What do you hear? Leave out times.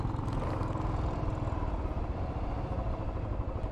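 Royal Enfield Classic 500's single-cylinder engine running steadily as the motorcycle rides along.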